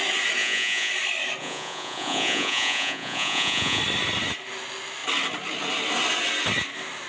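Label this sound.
electric drill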